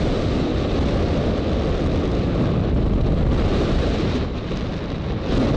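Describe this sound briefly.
Airflow buffeting the microphone of a camera on a hang glider in flight.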